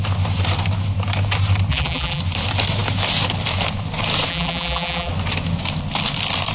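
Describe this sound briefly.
Paper rustling and crinkling in irregular crackles as a letter is handled and unfolded, over a faint steady low hum.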